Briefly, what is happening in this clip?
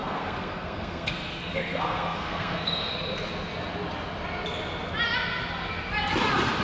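Floorball play in a large sports hall: players' voices calling out across the court, mixed with sharp knocks of sticks and the plastic ball, all echoing in the hall.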